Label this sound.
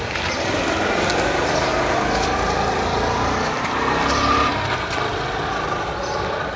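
background rumble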